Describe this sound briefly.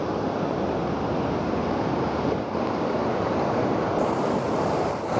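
Steady rush of river water tumbling over low rock ledges and cascades, a dense even sound of white water.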